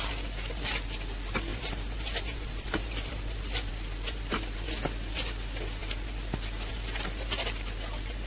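Bananas being peeled by hand over a stainless steel bowl: faint soft rustling with scattered light clicks, over a steady low hum.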